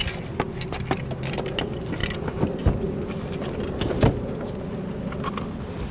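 Knocks, clunks and rattles of the folded KD Smart Chair power wheelchair's metal frame as it is lifted and set into a car's cargo area, the two loudest clunks about three and four seconds in, over a steady low hum.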